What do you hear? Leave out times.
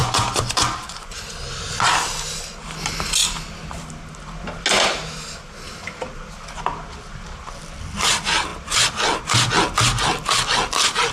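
A broad-bladed kitchen knife chopping red onion, and later green chilli, on a plastic cutting board.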